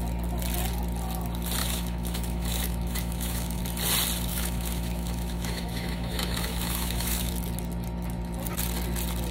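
Soft crinkling and rasping as a knife saws through a loaf of banana bread held in a disposable plastic-gloved hand, with one slightly louder rustle about three and a half seconds in, over a low steady hum.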